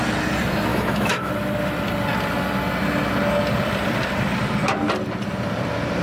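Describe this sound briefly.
Diesel engines of a dump truck and a Caterpillar tracked excavator at work loading soil.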